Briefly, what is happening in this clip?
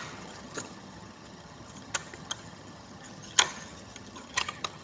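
Adhesive pad being peeled off the bottom of a metal lamp base.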